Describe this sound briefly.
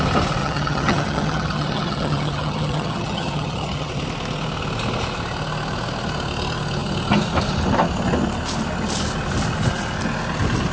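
Diesel farm machinery running steadily.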